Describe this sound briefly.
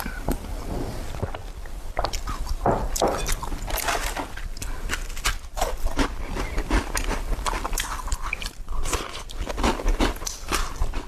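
Biting and crunchy chewing of a crisp sesame-seed biscuit: a dense run of short crackles with brief pauses between mouthfuls.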